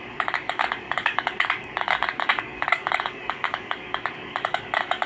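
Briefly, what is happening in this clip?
Receiver audio from a uSDR (CN-SDX) QRP transceiver tuned to the 40 m band in upper sideband.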